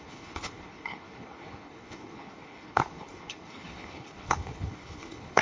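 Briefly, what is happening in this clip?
A handful of sharp clinks and knocks.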